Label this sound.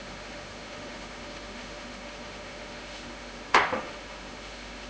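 cooking pot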